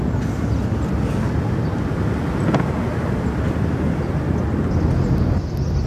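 Steady low outdoor background rumble, with a faint click about two and a half seconds in and another near the end.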